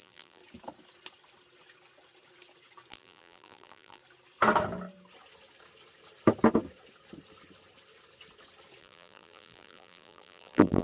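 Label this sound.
basin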